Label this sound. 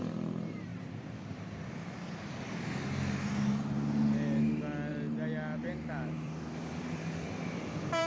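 bus horn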